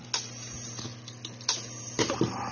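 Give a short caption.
Gallagher M800 electric fence energizer pulsing on a replacement board.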